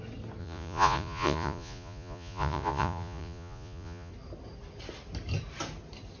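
Light plastic and metal clicks and knocks from handling a desk fan's parts as its plastic motor housing is fitted over the motor and a wire guard is picked up. They come in short clusters about a second in, around three seconds in, and again near six seconds.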